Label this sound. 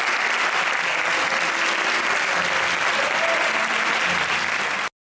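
audience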